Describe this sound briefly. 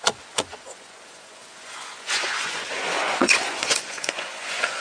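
Switches in a Volkswagen Golf's cabin clicking, mostly in quick press-and-release pairs.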